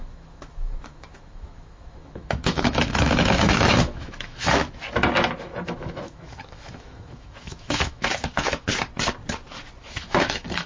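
A tarot deck of cards being shuffled by hand. A dense, rapid flutter of card edges comes about two and a half seconds in, followed by shorter runs of sharp card clicks near the end.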